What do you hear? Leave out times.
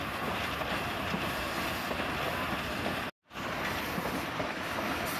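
Passenger train running at speed: a loud, steady rumble and rattle of the carriage and its wheels on the track.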